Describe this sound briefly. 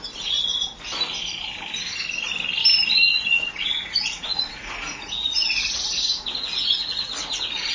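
Several canaries chirping and trilling, with many short calls overlapping.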